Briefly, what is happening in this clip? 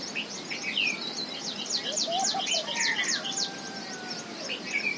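Countryside wildlife ambience.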